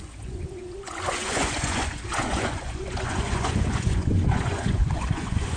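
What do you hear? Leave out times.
Wind buffeting the microphone in uneven gusts.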